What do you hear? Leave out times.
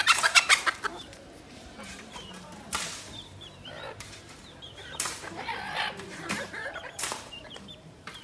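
A flock of chickens clucking and calling as it forages, with sharp clicks scattered throughout.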